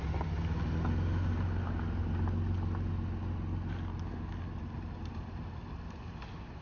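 Car driving: a steady low engine and road rumble that slowly grows quieter.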